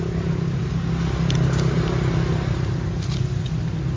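Steady low drone of an engine running, with a few faint clicks about one and a half seconds in and again just after three seconds.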